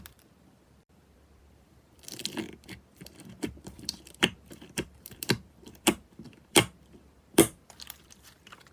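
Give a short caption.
Crunchy slime being squeezed and pressed by hand, making clusters of crunching and crackling.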